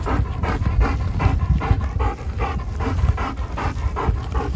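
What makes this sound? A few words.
dog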